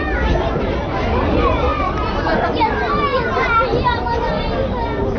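A crowd of children chattering and calling out at play, many high voices overlapping at once.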